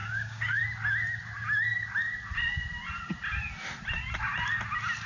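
A chorus of wild animal calls: many short, rising-and-falling calls overlapping, several a second.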